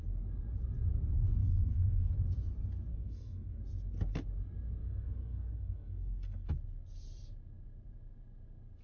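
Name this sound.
car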